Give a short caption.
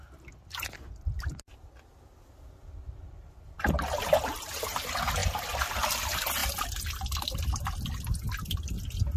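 Hand moving in standing water in a Toyota Prius's spare-tire well, with a couple of small splashes.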